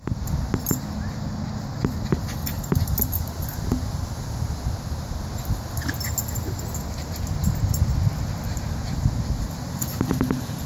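Two small dogs romping and chasing each other on grass, heard over a steady low rumble, with scattered sharp clicks and a quick run of four clicks near the end.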